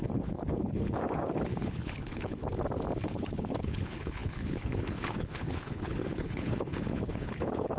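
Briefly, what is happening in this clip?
Bicycle riding over a loose gravel road: wind buffeting the microphone and a steady crunch and rattle of tyres and frame over the stones.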